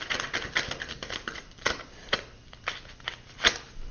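Tarot cards being shuffled and handled: a quick run of light flicks and riffles, with a few sharper card snaps in the second half.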